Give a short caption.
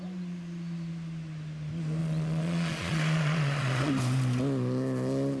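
Peugeot 106 rally car's engine revving hard on a stage, its pitch climbing and dropping repeatedly as it shifts gears and lifts for corners.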